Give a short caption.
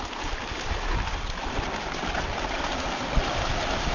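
Continuous splashing and churning of water as piranhas thrash at the surface, snatching at chicken-meat bait held just above it.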